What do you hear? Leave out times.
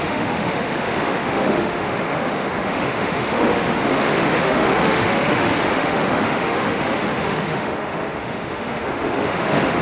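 Airflow rushing over the onboard camera's microphone on a Volantex Phoenix 1600 RC glider in flight.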